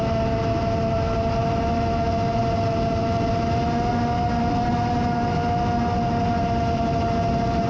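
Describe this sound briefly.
Motors and 7-inch propellers of an iFlight Chimera 7 FPV quadcopter, recorded on its onboard GoPro, buzzing with a steady whine at cruising throttle, the pitch wavering only slightly, over a hiss of wind and air rush.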